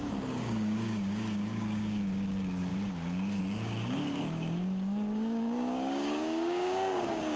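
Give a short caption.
Supercar engines accelerating hard, the exhaust note climbing and dropping repeatedly through upshifts.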